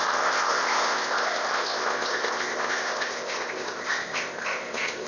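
Audience applauding: many hands clapping together, slowly dying down toward the end.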